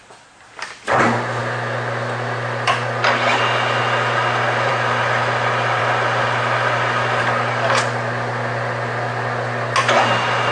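Metal lathe starting up about a second in and then running steadily, a constant motor hum, with a few sharp ticks at irregular intervals.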